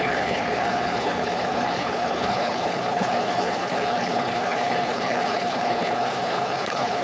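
Steady hum and hiss from an idle electric guitar amplifier, with no notes being played, and a couple of faint clicks near the end.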